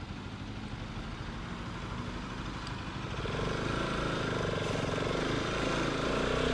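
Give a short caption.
Motorcycle engine running under way, with road and wind noise; the engine note and loudness rise and fall several times as the throttle changes.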